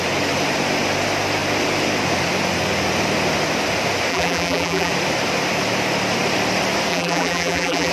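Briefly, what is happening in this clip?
River water rushing steadily over rocks in shallow rapids.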